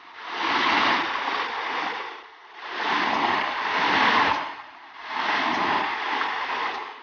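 Stream water running over a low stone weir, a steady rush that swells and fades about every two and a half seconds.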